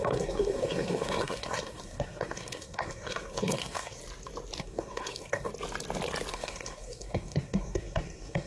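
Wooden spoon stirring a thin, steaming potato-and-aubergine curry in a clay pot: wet sloshing of the gravy, with repeated knocks and scrapes of the spoon against the pot, coming thicker near the end.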